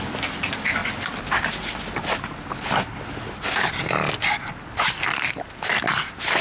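A pug making a quick, irregular run of short vocal noises.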